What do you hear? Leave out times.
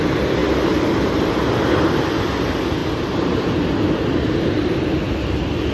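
Ocean surf breaking and washing up a sandy beach in a steady rush, with wind buffeting the microphone.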